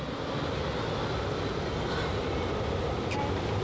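Steady low rumble of outdoor background noise: wind buffeting the microphone mixed with parking-lot traffic.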